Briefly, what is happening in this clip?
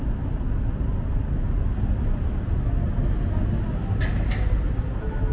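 Steady city road traffic: cars passing on a busy multi-lane road, heard as a constant low rumble with no pauses.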